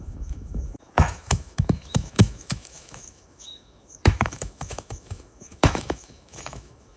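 Loose stones knocking together as they are picked up and dropped onto others. A quick run of sharp clacks comes about half a second in, then single knocks near the middle and about five and a half seconds in, with faint bird chirps between.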